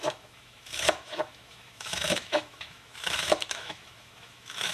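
Chef's knife slicing green onions on a plastic cutting board: quick runs of knife taps on the board, coming in short bursts about once a second.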